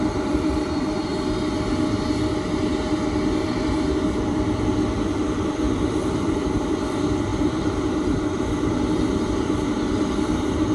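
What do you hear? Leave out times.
Boeing 747-400 Dreamlifter's four turbofan jet engines running at taxi power as the aircraft rolls slowly past, a steady drone with a strong low hum and a higher whine.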